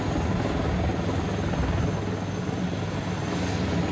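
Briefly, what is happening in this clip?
Intensive-care transport helicopter running on its pad ahead of take-off.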